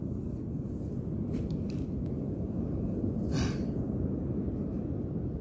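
Steady low rumble of wind and rough surf on an open beach, with a brief hiss about three and a half seconds in.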